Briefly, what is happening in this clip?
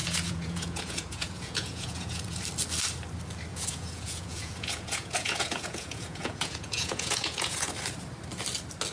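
Two paper packets of unflavored gelatin being torn open and crinkled as the powder is shaken out, in irregular rustles and rips.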